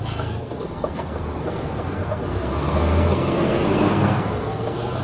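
HGV's diesel engine running at low revs while the truck is manoeuvred into position, the engine note swelling and rising about halfway through, then easing back.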